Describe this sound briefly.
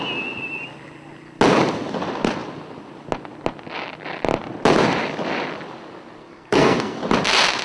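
A 114-shot consumer firework cake with 25 and 30 mm tubes, firing shot after shot.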